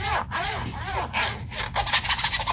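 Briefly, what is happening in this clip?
Fingers scratching the rough-textured back cover of a ZTE Jasper LTE smartphone, to let its unusual material be heard.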